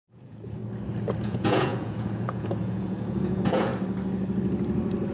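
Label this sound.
boat paddle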